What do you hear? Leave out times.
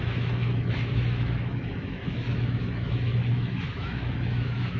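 Marine diesel engine running steadily: a loud, low hum that pulses regularly, with a fainter hiss above it.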